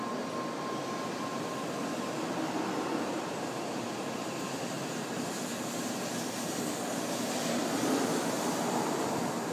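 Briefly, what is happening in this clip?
N700 series Shinkansen train pulling slowly into the platform, its cars rolling past with a steady rumble of wheels and running gear.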